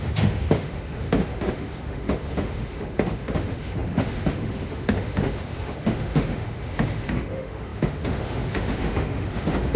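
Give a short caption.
Passenger car of the White Pass and Yukon Route railway rolling along the line: a steady low rumble with irregular clicks and clacks of the wheels on the track.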